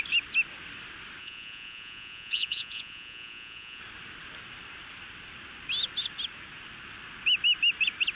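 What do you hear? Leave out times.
Osprey calls during a feeding at the nest.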